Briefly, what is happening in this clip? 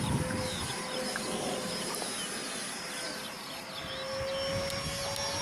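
Electric ducted fan model jet flying at a distance: a steady fan whine that drifts up and down in pitch as it circles. Low rushing swells come and go beneath it.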